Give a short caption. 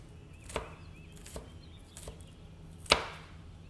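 Garlic cloves being cut with a kitchen knife on a plastic cutting board: scattered single sharp knocks of the blade on the board.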